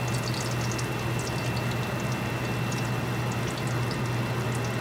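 Hot cooking oil sizzling in a frying pan, a steady hiss with many small irregular crackles and pops, over a steady low hum.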